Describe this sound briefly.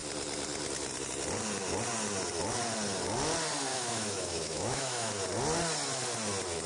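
Kioritz (Echo) 5001 49.3 cc two-stroke chainsaw running, its throttle blipped up and down again and again.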